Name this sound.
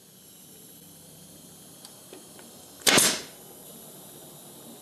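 nail gun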